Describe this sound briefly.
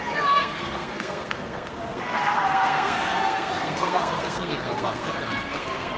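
Indistinct voices shouting and calling in a sports hall during a taekwon-do sparring bout.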